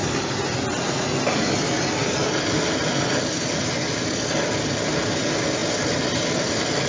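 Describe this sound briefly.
Brazing torch flame burning with a steady hissing rush while copper refrigerant lines are brazed.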